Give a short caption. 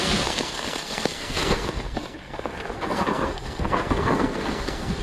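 Mountain bike riding down a dirt trail, with wind buffeting the microphone over the rumble of the tyres and many short knocks and rattles from the bike over bumps.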